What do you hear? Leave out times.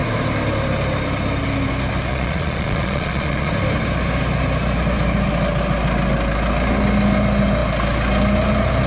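A loaded truck's engine running under load as the truck crawls slowly over deep ruts, its pitch wavering.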